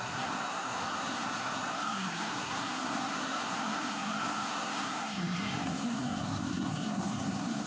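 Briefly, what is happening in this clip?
Supercharged pulling tractor's engine under full load on a hook.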